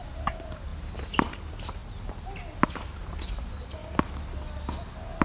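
Tennis ball being tapped with a racket and bouncing on a hard court: about six sharp, separate knocks spaced irregularly a second or so apart. Faint bird chirps sound between them.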